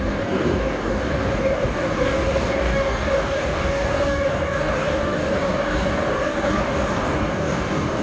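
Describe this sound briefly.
Loud, steady running noise inside an 81-717/714 'Nomernoy' metro car moving through the tunnel.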